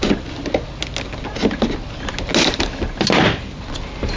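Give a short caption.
Hard plastic trim of a Mercedes W204 door panel being pried apart by hand, the door-handle trim piece working loose from the panel carrier along its cut plastic tabs: irregular clicks, knocks and cracks.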